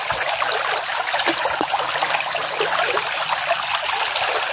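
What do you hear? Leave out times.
Stream water running steadily.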